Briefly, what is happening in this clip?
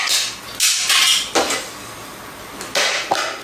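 Small sea snail shells clicking and clattering as the heaped tray is handled, over a steady low hum.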